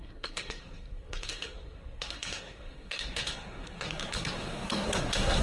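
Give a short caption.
Ski-pole tips clicking on asphalt as a group of roller skiers double-poles past, with the rolling rumble of roller-ski wheels on the road.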